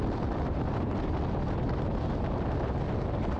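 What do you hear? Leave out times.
Steady, loud wind rush over a microphone held outside a moving double-decker express train, with the train's running rumble beneath it.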